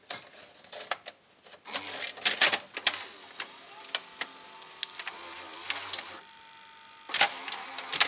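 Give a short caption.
The exposed mechanism of a VHS recorder running with its cover off: runs of rapid mechanical clicking and clatter from its gears and loading parts, with a motor whine that slides in pitch.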